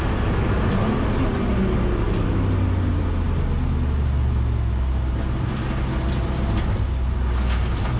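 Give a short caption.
BMW E46 M3's straight-six engine heard from inside the cabin, repeatedly climbing in pitch under acceleration and dropping back between pulls, as at gear changes and corners on a lap.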